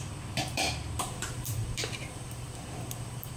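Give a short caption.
Butter sizzling in a hot electric cooking pot.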